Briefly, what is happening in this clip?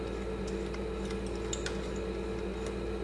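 Scattered sharp clinks of metal hand tools against metal engine parts, about eight in all.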